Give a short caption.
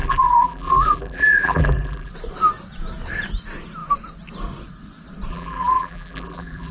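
Small birds chirping over and over in short high notes.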